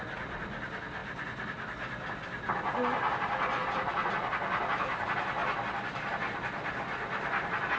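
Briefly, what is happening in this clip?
Several pencils scribbling back and forth on paper, shading in, a continuous rasp of quick strokes.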